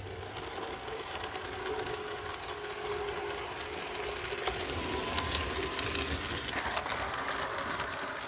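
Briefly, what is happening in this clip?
LGB garden-scale model locomotive running on its track: the electric motor and gears hum and the wheels click over the rails.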